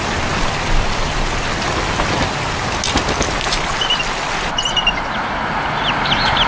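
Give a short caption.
Steady rushing outdoor noise with a few faint, short high-pitched bird chirps and some soft clicks.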